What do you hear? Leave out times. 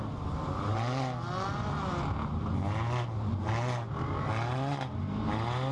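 Engine of a 2005 Pontiac Grand Prix enduro car, heard from inside its stripped cabin, revving up and down over and over as it is driven hard. Other race cars' engines run alongside, with scattered knocks and rattles from the car's body.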